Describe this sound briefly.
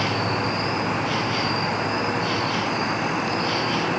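Crickets chirping.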